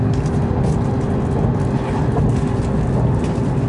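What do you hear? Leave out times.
Running noise of an N700 series Shinkansen, heard inside the passenger cabin.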